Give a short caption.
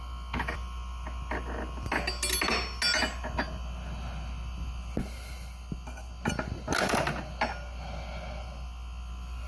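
A metal blade scraping, clicking and clinking against a jammed coffee capsule and the plastic brew head of a Nespresso Inissia as the capsule is prised out.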